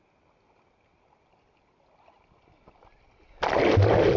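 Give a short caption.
A small sea wave breaking over a camera held at the water's surface.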